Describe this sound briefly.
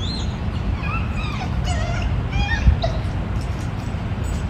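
A dog whining.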